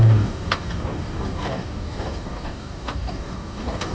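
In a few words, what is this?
machine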